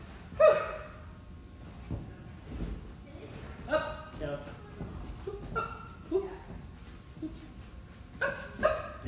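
A man's short grunts and wordless exclamations, several in a row, from the effort of walking on his hands, with soft low knocks of hands on a gym mat between them.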